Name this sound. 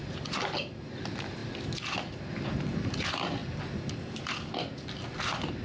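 knife cutting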